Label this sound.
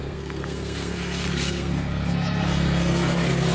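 vehicle engine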